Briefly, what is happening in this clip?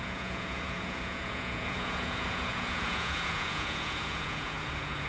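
Sea-Doo GTI SE personal watercraft under way: steady engine and jet-pump drone over a constant rush of water and wind.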